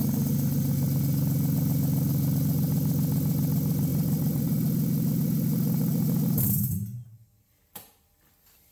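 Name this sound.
car engine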